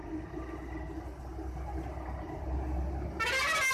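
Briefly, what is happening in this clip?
Street traffic.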